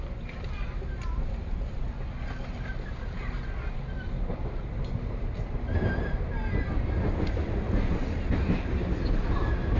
淡水區竿蓁里, New Taipei City - Take a walk
Walking along the track beside the MRT, Take a walk, Bicycle voice, MRT trains
Please turn up the volume a little. Binaural recordings, Sony PCM D100+ Soundman OKM II
Danshui District, New Taipei City, Taiwan